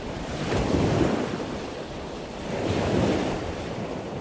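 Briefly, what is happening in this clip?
Ocean surf: waves washing in as a steady rush, with three louder swells.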